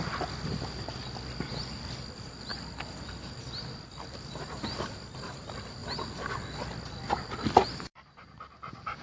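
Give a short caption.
A dog panting close to the microphone in quick, rhythmic breaths.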